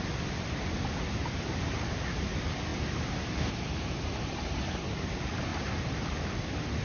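A large waterfall rushing steadily, a heavy flow of water pouring over rock ledges. The sound is a constant even noise, strongest in the low end.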